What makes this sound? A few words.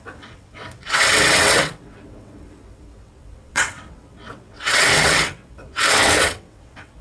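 sewing machine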